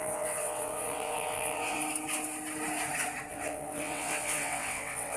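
Tractor driving a tractor-mounted elephant grass (napier) harvester as it cuts and chops standing grass: a steady machine whine over the running engine, with a rushing noise from the cut crop.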